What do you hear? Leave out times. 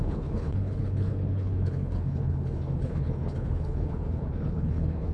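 ATV engine running while being driven, its pitch rising and falling as the throttle changes.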